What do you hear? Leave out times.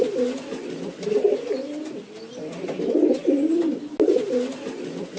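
Pigeon cooing: low, warbling coos in phrases.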